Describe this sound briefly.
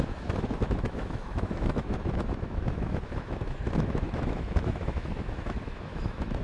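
Wind buffeting the microphone of a camera in a moving car, a dense crackle over steady road noise.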